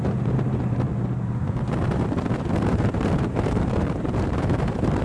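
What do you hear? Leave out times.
Hot rod V8 engines running as the cars roll past at low speed, over steady road and wind noise.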